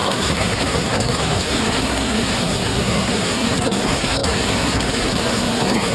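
Onboard sound of an open-cockpit race car at speed on track: a steady engine note under a heavy, even rush of wind and road noise.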